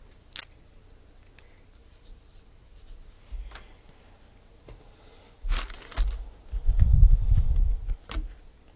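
Hands handling trading cards and foil pack wrappers on a table: a few light clicks, then about six seconds in a rustle followed by a louder low rumble of handling lasting over a second.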